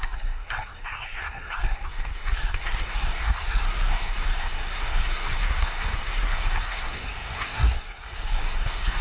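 Santa Cruz Nomad mountain bike running fast down a dry dirt trail, heard from a helmet camera: wind buffeting the microphone over the tyres rolling on loose dirt and gravel and the rattle of the bike. A brief high squeal about a second in, and a heavy thump near the end as the bike hits a bump.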